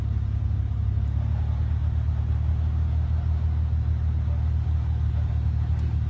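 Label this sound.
car engine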